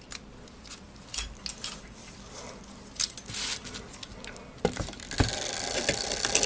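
Light metallic clinks and taps as an Ansonia brass clock movement and a steel mainspring clamp are handled and set down. From about four and a half seconds in comes a steady run of rapid fine clicking from work on the movement.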